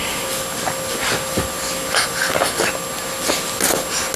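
A baby's soft grunts and breaths, with a few sharp slaps of small hands on the sofa edge near the end.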